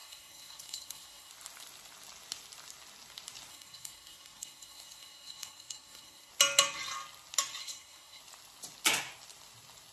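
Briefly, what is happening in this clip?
Rice with potato and carrot sizzling steadily in a wok on a gas hob.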